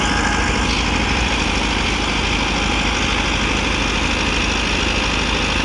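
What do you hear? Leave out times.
Massey Ferguson 385 tractor's diesel engine running steadily under load while it powers a wheat thresher.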